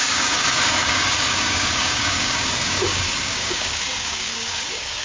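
Hot cooking oil sizzling loudly in a pan as food goes in. It starts all at once and eases off slowly, with a couple of small pops.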